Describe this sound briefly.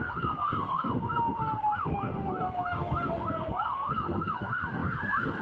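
Fire engine sirens heard from inside the cab of the moving truck.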